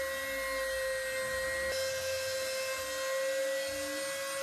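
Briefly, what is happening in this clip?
Trim-router spindle of a CNC router running at a steady high whine while its bit mills a pocket into a wooden block.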